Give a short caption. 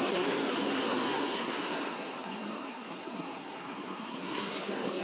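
Sea surf breaking and washing up a sandy beach.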